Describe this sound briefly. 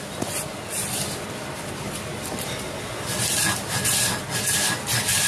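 Stone roller rubbed back and forth on a sil-pata grinding stone, crushing dried shrimp with chili, garlic and onion into a paste: repeated gritty scraping strokes.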